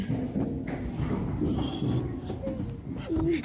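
Young child's voice making play noises, ending in a loud, high-pitched squeal near the end.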